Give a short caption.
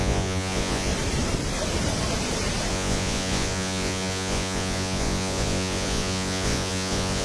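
Water released through the open spillway gates of the Indira Sagar Dam on the Narmada, pouring down in a steady, loud rushing noise.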